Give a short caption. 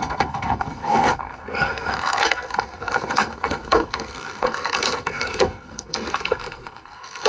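A cardboard Funko Pop box and its clear plastic insert being handled: crinkling with irregular sharp clicks and taps, the loudest few standing out as single knocks.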